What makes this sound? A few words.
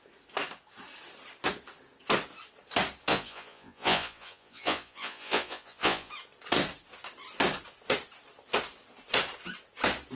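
breathing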